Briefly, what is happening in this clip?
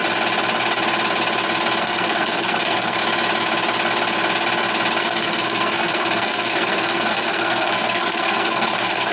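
8mm film projector running steadily, its motor and film mechanism making an even mechanical clatter.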